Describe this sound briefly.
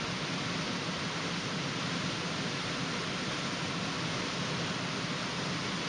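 Automatic car wash machine running: water spraying and rotating brushes scrubbing a car, a steady rushing noise.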